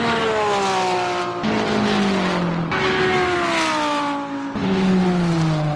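Race car engines at high revs on the circuit. The engine note falls in pitch over a second or two, then jumps back up, about four times in a row.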